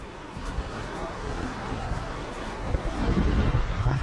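Wind buffeting the microphone, its low rumble growing louder about three seconds in, over the wash of surf.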